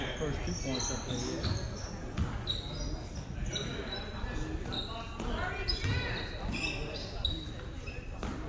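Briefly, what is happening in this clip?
Basketball being dribbled on a hardwood gym floor, with sneakers squeaking and voices from players and spectators echoing in a large gym.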